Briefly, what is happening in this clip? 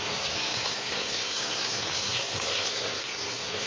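Dry red chillies and sliced onions frying in hot oil in a black iron kadhai.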